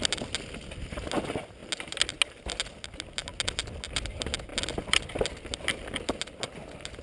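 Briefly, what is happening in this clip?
Mountain bike descending a rough dirt and rock trail: a continual clatter and rattle of the bike and tyres over the bumpy ground.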